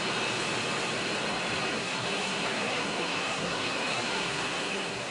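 Class 47 diesel-electric locomotive idling, its twelve-cylinder Sulzer engine giving a steady hum with a high whine over it.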